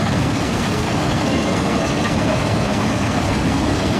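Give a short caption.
Freight train cars rolling past, a loud, steady noise of steel wheels running on the rails.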